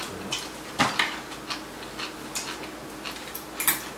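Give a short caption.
Spoons and chopsticks clinking and tapping against bowls and plates during a meal.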